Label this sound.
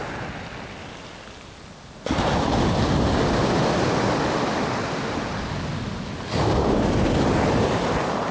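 ocean waves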